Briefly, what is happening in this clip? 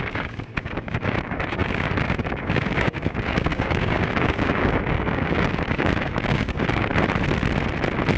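Wind buffeting the microphone over a motorcycle engine running at road speed.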